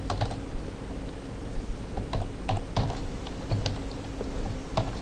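Computer keyboard keys being typed: faint, irregular single keystrokes, roughly one every half second, with a sharper one about three seconds in.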